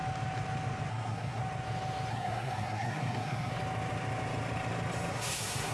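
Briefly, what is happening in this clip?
CC 206 diesel-electric locomotive running as it comes in with a long passenger train.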